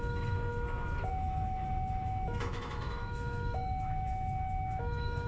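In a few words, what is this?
level crossing alarm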